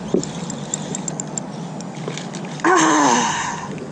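A woman's drawn-out groan, falling in pitch and lasting about a second near the end: a sound of disappointment at a hooked fish lost. Before it come faint quick ticking and a single light click.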